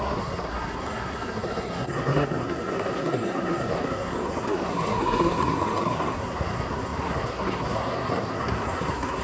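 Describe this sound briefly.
Handheld butane torch on a gas canister burning with a steady hiss as its flame singes the skin of pork hocks.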